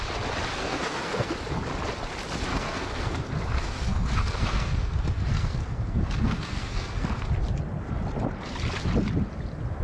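Wind buffeting the microphone, a loud uneven rumble and rush without pause.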